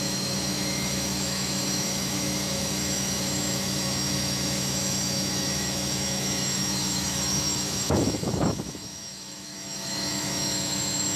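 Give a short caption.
CNC vertical machining centre running with a steady hum of several constant tones and a high whine.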